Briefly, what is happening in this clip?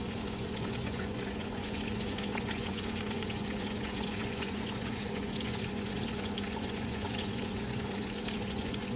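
Striped bass fillets frying in foaming butter in a cast-iron skillet: a steady crackling sizzle.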